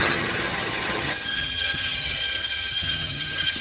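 Butcher's meat band saw running and cutting through a bone-in pork loin. It sounds rougher and noisier for about the first second, then settles into a steady whine over a low hum.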